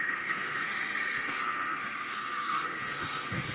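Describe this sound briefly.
Coin-operated car wash vacuum running with a steady rushing hiss as its hose is worked around a car's interior.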